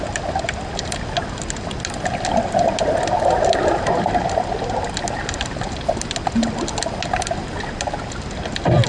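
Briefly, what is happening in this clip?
Underwater ambience at a camera on a sandy bottom.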